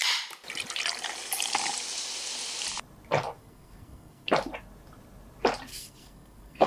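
A beer can is cracked open with a snap and hiss, then beer is poured fizzing into a glass mug for about two seconds. Four gulps follow, about a second apart, and near the end a long falling 'ahh' of satisfaction.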